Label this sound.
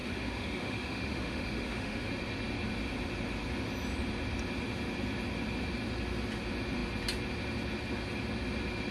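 machinery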